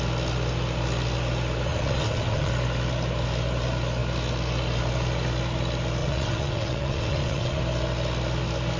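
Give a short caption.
T. Charoen Kanchang rice combine harvester running steadily while it cuts a standing rice crop: a constant loud engine drone with a deep hum and the noise of its working machinery, unchanging throughout.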